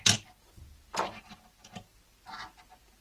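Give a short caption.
Die-cast Hot Wheels toy cars being set down and nudged into place on a wooden shelf: a few light, irregular clicks and knocks.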